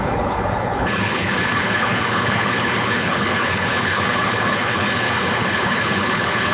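Steady background hiss with a faint high steady whine, its character changing abruptly about a second in; no distinct sound from the soldering itself.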